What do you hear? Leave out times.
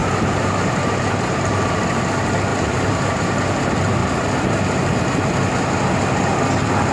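Boat engines running with a steady low drone.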